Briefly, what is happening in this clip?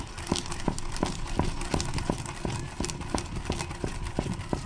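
Neem-wood pestle pounding and grinding almonds in a stone mortar.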